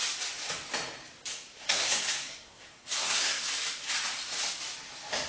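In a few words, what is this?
baking tray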